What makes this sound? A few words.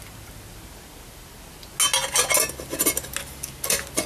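spray gun cup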